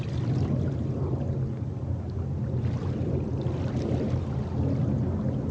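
A steady low rumble with faint light splashes of small waves at the water's edge.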